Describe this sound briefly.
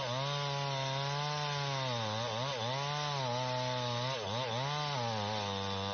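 Small two-stroke chainsaw (New Paxton) cutting into a standing jengkol tree's trunk at full throttle. The engine's pitch sags again and again as the chain bogs in the wood.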